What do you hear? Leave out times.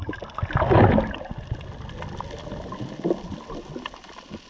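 Muffled underwater sound of water gurgling and sloshing.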